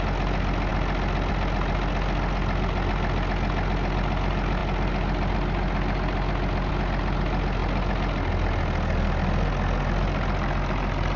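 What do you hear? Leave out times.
Case 930 tractor's six-cylinder diesel engine running steadily.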